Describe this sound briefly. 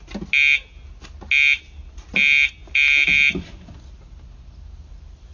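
Remote dog-training collar's pager buzzing in seven short, loud bursts at uneven intervals.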